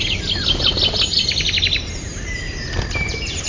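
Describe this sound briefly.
A flock of budgerigars chattering and chirping, with three louder spells of rapid repeated chirps.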